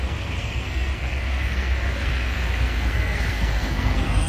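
Wind on the microphone: a steady low rumble with an even hiss above it.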